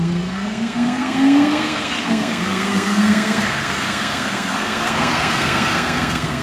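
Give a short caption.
Audi Coupe quattro engine revving hard again and again, its pitch climbing under acceleration and dropping on lift-off and braking, as the car is thrown through tight turns.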